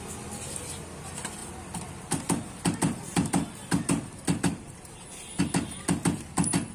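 Knife chopping on a steel tray: sharp knocks, about four a second, in two runs with a short pause between them.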